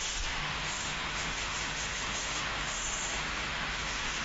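Chalk scratching on a chalkboard as lines and a zigzag resistor symbol are drawn: a quick run of short strokes, a longer stroke about three seconds in, and a few more short strokes near the end, with a soft thump at the start.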